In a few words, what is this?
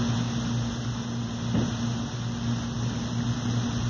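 hum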